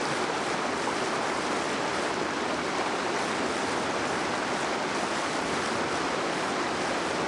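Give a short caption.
Whitewater rapid rushing loudly and steadily, an even churn of broken water with no let-up.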